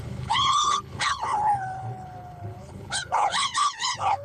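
French bulldog howling: a rising howl, then a long falling one, then a run of short wavering howls near the end. A low steady hum sits underneath.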